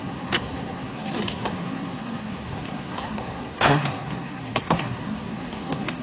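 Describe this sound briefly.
Bundled wiring loom and connectors being handled and pushed into a sheet-metal electrical box, giving scattered clicks and knocks.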